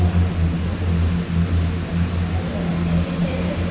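Conveyor-belt lift of a tubing run carrying riders uphill inside a corrugated-metal tunnel: a steady low mechanical hum with a hiss over it.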